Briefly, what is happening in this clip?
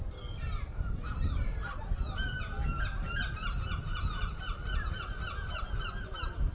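A gull calling.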